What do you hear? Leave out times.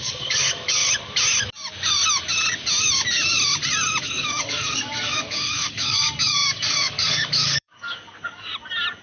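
Long-tailed shrike (pentet) calling.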